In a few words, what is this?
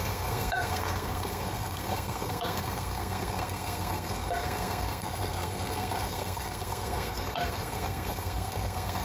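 stir-frying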